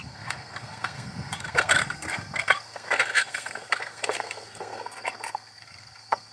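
Irregular metal clicks, knocks and scraping as a borewell pipe column is turned by hand with a long bar through it. A steady low hum comes in about two and a half seconds in.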